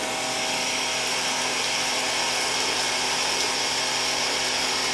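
Ryobi 1500 PSI battery-powered pressure washer running: a steady electric motor and pump whine with the hiss of water spraying from the gun through the blue soap nozzle.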